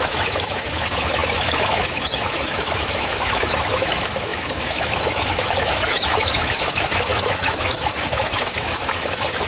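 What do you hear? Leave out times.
Shallow stream rushing steadily over rocks, with small birds chirping on and off above it in quick, high runs of notes.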